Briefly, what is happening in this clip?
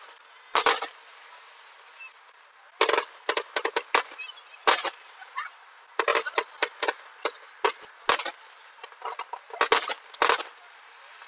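Aerial fireworks shells bursting: sharp bangs and crackles in quick, irregular clusters separated by short gaps.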